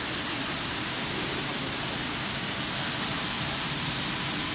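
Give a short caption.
600 mm two-colour flexographic printing press running with a steady mechanical rush.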